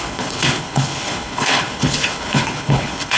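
Tarot cards being handled and laid down on a table: a series of light, sharp snaps and taps, the clearest about half a second in, one and a half seconds in and three seconds in.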